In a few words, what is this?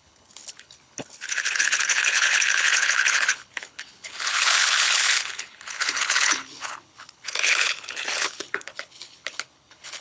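metal parts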